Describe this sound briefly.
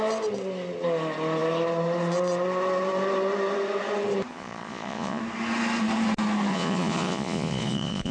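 Rally hatchbacks at competition pace taking a tight bend one after another. Their engines rev high, drop sharply on braking and gear changes, and climb again as each car accelerates away.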